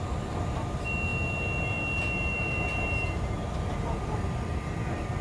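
CTA Brown Line 'L' train running on elevated track, a steady low rumble of wheels on rail. About a second in, a single high steady squeal sounds for about two seconds as the train takes a curve, typical of wheel flanges squealing on curved rail.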